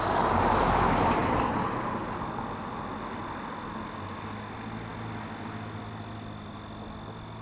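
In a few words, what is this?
crossing bell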